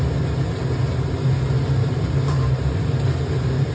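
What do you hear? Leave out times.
Kitchen chimney (range hood) fan running with a steady low hum, over the fainter sizzle of bread rolls deep-frying in hot mustard oil.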